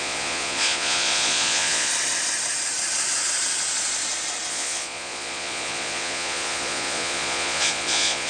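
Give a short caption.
Belt grinder running a 120-grit belt while a knife's edge is ground against it to sharpen it and blend in a reshaped tip.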